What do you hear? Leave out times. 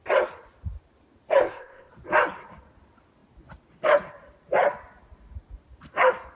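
A dog barking over and over.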